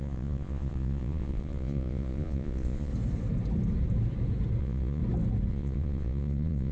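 Steady low rumble of road and engine noise heard inside a car's cabin while driving at speed.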